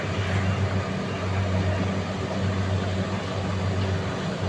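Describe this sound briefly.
Kubota combine harvester's diesel engine running steadily while the machine cuts standing corn, a continuous even hum.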